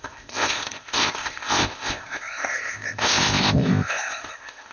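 Wrapping paper crinkling and rustling in repeated bursts as a malamute paws and bites at a wrapped present. A short, low dog grumble about three seconds in.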